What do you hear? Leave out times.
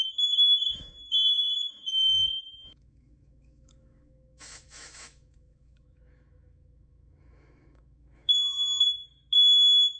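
Two smoke alarms set off by a test, sounding a loud, high-pitched repeating beep at two slightly different pitches, out of step with each other.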